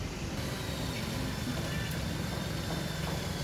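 Steady low rumble of city traffic, with no clear sound from the caulking gun.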